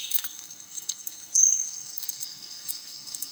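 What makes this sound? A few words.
parrot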